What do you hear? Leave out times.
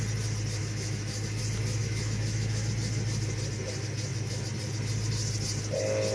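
Jeep engine idling steadily with a low hum.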